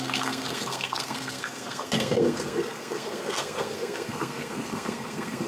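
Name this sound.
simmering pot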